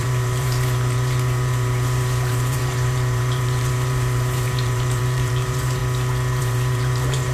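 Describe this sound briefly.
A steady low mechanical hum with several higher steady tones, unchanging throughout, over a faint wash of moving water in a crowded fish pond.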